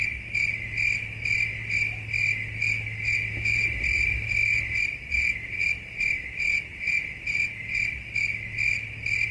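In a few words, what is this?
cricket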